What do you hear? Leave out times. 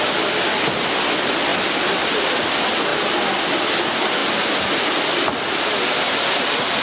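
Steady, even hubbub of a busy exhibition hall, with no single sound standing out.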